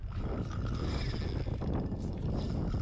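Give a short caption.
Penn Slammer spinning reel's drag buzzing in repeated short spurts as a hooked sailfish strips line off it, over steady wind and water rush.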